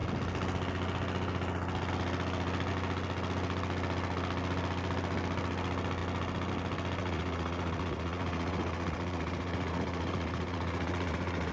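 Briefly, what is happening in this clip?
Small wooden motorboat's engine running steadily at cruising speed, a constant hum, under the hiss of water and wind rushing past the hull.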